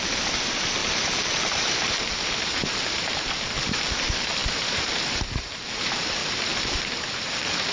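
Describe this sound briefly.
Rainstorm: a steady downpour of warm rain falling on pavement, with a few sharp drip taps close by.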